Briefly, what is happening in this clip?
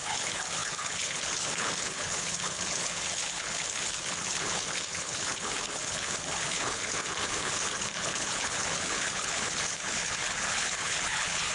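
Heavy rain falling steadily on a wet paved street and its puddles, an even hiss that holds throughout.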